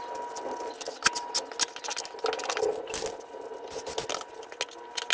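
Glue stick rubbed over cardboard, then a paper strip pressed and smoothed down by hand: scattered light taps, scrapes and rustles of paper and cardboard.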